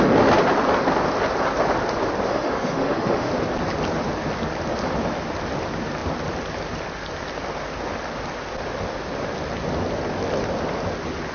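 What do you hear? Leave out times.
Thunderstorm: rain falls steadily throughout.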